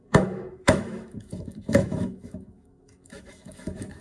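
Kitchen knife chopping into a raw chicken on a wooden cutting board: three sharp knocks on the board in the first two seconds, then quieter scraping and cutting near the end.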